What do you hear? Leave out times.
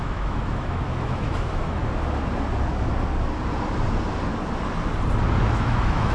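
City street traffic on a wet road.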